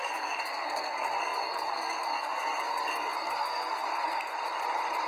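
Gas-fired 45 mm gauge live steam geared locomotive with a T-boiler running along the track: a steady hiss with a fast, even clatter from its engine and gearing.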